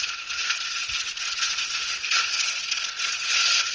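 Plastic postal mailer bag crinkling and tearing as it is pulled open by hand. There is a sharp louder rustle a little over two seconds in and a longer one near the end.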